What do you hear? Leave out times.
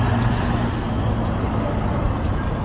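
Steady road traffic noise: an even low rumble of passing vehicles.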